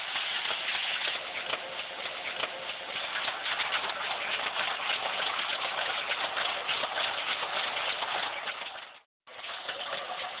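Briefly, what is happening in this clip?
Printing press running: a dense, steady clatter recorded through a phone's microphone.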